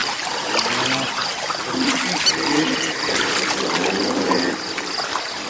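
Hippopotamuses in a river: water splashing and trickling around them, with low, wavering calls, strongest about two to three seconds in.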